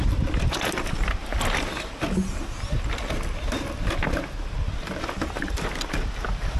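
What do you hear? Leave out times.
Yikong YK4083 1/8-scale RC crawler driving over loose beach pebbles: stones crunching and clattering irregularly under its tyres, over a steady low rumble of wind on the microphone.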